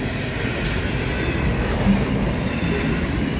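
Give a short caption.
Freight train's container wagons rolling past at speed: a steady rumble of steel wheels on rail, with a few sharp clicks.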